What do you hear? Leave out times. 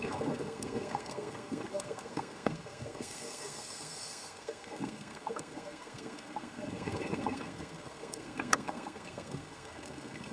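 Scuba diver breathing through a regulator underwater: several rushing bursts of exhaled bubbles at irregular intervals, with short hissing inhalations between them.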